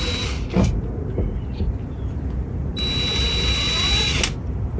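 Cordless drill with a step bit spinning against the van's sheet-metal roof in two short bursts, a high steady whine with scraping noise: one right at the start, the second about three seconds in and lasting about a second and a half. A short knock just under a second in. The bit is skating on the angled panel rather than biting in.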